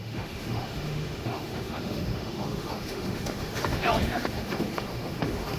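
Footsteps on asphalt under faint, distant voices of people talking. A voice comes in louder for a moment about four seconds in.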